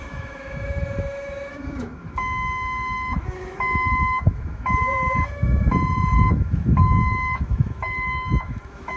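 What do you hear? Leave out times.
Hyundai 18BT-9 electric forklift working, its electric motors whining up and down in pitch as it drives and lifts.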